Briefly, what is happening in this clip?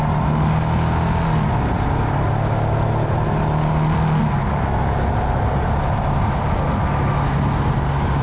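Royal Enfield Himalayan's 411 cc single-cylinder engine running steadily under way, its pitch stepping up and down several times as the riding speed changes, over a steady rush of wind and road noise.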